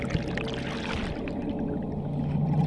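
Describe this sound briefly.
Whale calls.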